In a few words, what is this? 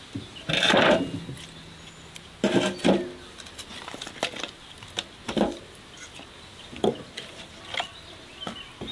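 goose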